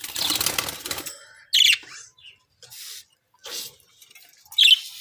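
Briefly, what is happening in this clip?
Budgerigars chirping and chattering in quick, high calls.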